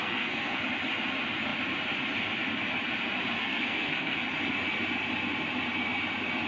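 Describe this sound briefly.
Tata Hitachi EX210LC crawler excavator's diesel engine running hard with a steady clatter of its steel tracks as it drives up onto a lowbed trailer, a loud, unbroken mechanical din.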